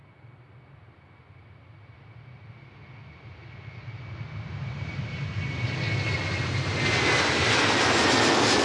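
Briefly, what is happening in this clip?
KLM Airbus A330-200 jet engines at takeoff thrust as the airliner climbs past.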